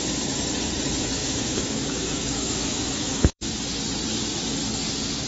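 Steady, even hiss with a faint low hum, broken about three seconds in by a sharp click and a moment of total silence where the recording is cut.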